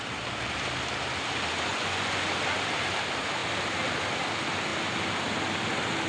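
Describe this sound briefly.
Wet concrete pouring from a truck-mounted mixer and sliding down long steel chutes, a loud steady rushing noise with a faint engine hum underneath.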